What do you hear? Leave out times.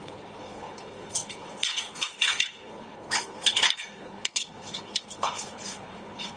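Metal spoon scraping and clinking against a metal pan while scooping out baked meat.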